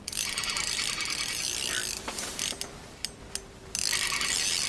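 Spinning reel being cranked fast, its gears giving a steady whirring rattle, in two spells with a short lull about four seconds in: line being wound in on a hooked fish.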